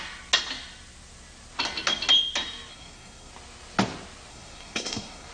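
Steel parts of a Liftomatic drum-handler clamping unit knocking and clanking as the upper block is worked out of the frame and handled on the workbench. There are a few separate knocks, a quick cluster about two seconds in with a short ringing note, and single clanks about four and five seconds in.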